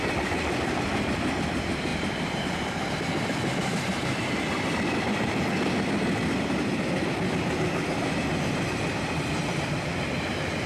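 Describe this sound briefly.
KiwiRail DFT-class diesel locomotives passing with their engines droning.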